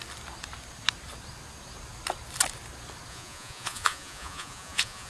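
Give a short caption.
A fresh young lotus seed pod being torn apart by hand, its crisp green flesh giving a series of sharp, irregular snaps and cracks as the seeds are pried out.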